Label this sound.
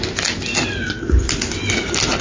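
plastic bag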